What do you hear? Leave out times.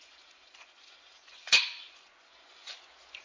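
A pair of nunchaku swung at once, swishing through the air, with sharp clacks as the sticks strike.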